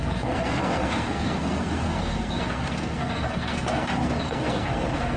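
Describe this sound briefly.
Heavy diesel machinery working: a dump truck and a wheel loader run steadily, and loose rock clatters and rumbles as it slides off the tipped truck bed. A faint high reversing alarm beeps at an even pace through most of it.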